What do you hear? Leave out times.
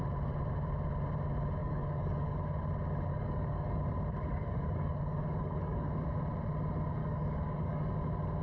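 Motorcycle engine running steadily at highway cruising speed, with wind and road noise, heard from the bike itself.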